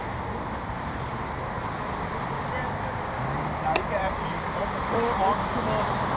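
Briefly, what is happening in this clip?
A steady low engine hum over road traffic noise.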